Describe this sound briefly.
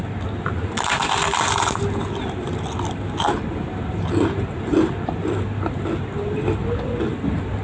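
Close-up crunching of a fried kerupuk cracker being bitten and chewed.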